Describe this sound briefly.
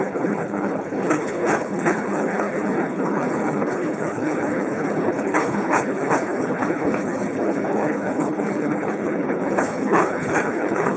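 San Francisco cable car running along the street, heard from on board: a steady clattering rumble with frequent sharp knocks and clanks throughout.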